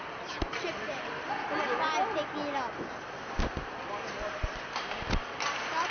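Ice hockey play in a rink: several sharp knocks of sticks and puck, the loudest about three and a half and five and a quarter seconds in. Players' and spectators' voices carry underneath.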